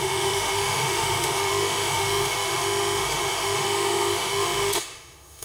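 Electric kitchen mixer motor running steadily as it beats melted chocolate into butter and icing sugar for a fudgy chocolate icing, switched off about four and a half seconds in. A couple of light clicks follow near the end.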